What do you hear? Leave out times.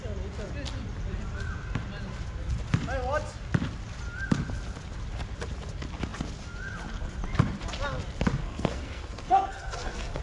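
A basketball bouncing irregularly on an outdoor concrete court during a pickup game, among players' shouts and calls.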